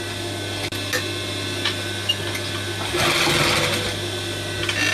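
Industrial sewing machine with its motor humming steadily. About three seconds in it stitches for just over a second, the loudest part. A few light clicks come before and after.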